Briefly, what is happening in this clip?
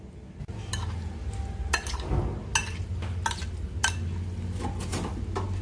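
Metal spoon stirring chunks of pork and fried tofu in a glass mixing bowl.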